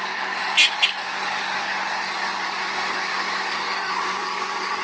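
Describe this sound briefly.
Geo Tracker's four-cylinder engine held at high revs through a burnout, spinning the rear tyres.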